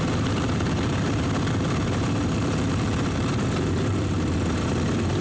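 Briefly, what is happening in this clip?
Racing lawn mower's engine idling steadily, heard up close from on board the stationary mower.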